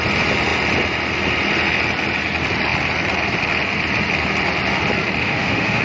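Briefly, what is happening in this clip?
Engine of the vehicle being ridden running steadily along a street, with wind noise on the microphone and road traffic around.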